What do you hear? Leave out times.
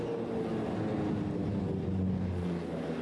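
A vehicle's motor running, a hum of several steady tones that drift slowly in pitch over a rumble.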